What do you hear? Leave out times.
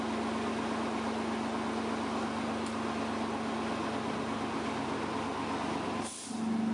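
Diesel engine of a 2021 Seagrave Attacker fire engine idling steadily in the firehouse bay, a constant hum with a steady higher tone.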